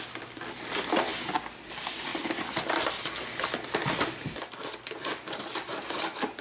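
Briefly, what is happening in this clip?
Scissors snipping and plastic packaging crinkling and rustling as a card-game deck box is opened by hand, with many irregular clicks and knocks of stiff clear plastic and cardboard.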